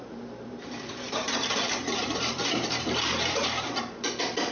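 Metal spoon stirring a thin sauce in a small stainless steel bowl, scraping and clinking against the sides, followed near the end by a few sharp metal-on-metal taps.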